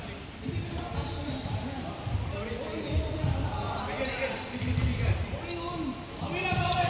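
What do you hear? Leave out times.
Basketball game in a large echoing gym: a ball bouncing repeatedly on the wooden court amid players' shouts and calls.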